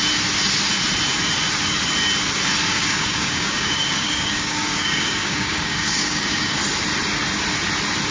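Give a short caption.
Steady industrial noise from a steel bar induction hardening and tempering line: a dense, even rush of machinery with a low hum and a few steady high-pitched whines over it.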